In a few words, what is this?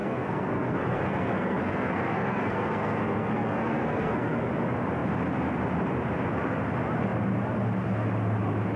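traffic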